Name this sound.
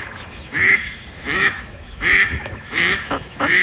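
duck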